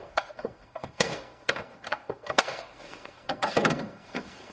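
A screwdriver prying open the buckle clips on a 2007 BMW X3's plastic air filter box lid: a series of sharp clicks and plastic knocks, coming thicker near the end as the clips let go.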